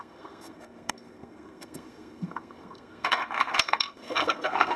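A hard 3D-printed PLA plastic storage box being handled: a couple of light clicks, then from about three seconds in a quick run of plastic clicking and clattering as the box's clip latch is worked and the lid is opened.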